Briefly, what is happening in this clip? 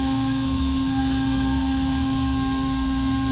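Brother Speedio W1000Xd2 CNC machining center milling aluminium with a 3 mm carbide endmill, its spindle at 16,000 rpm, under flood coolant. The cut makes a steady hum with a strong steady tone and fainter higher tones.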